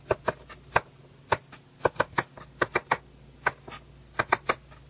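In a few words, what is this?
kitchen knife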